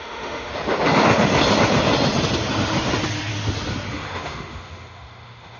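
Setouchi Anpanman Torocco diesel train passing close by, its wheels clattering over the rail joints under the running engine. The sound swells about a second in and fades as the train moves away.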